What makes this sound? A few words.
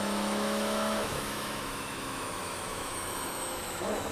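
car engine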